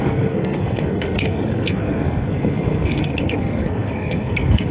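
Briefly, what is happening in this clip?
Balisong (butterfly knife) trainer being flipped.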